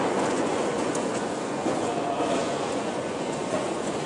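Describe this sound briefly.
Steady mechanical noise of a Moscow Metro station, with a few faint clicks, slowly growing quieter.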